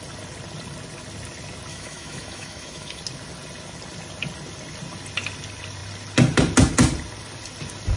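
Egg rolls and wontons deep-frying in a pan of hot oil: a faint steady bubbling sizzle with scattered small pops. About six and a half seconds in comes a quick run of five loud clacks from metal kitchen tongs.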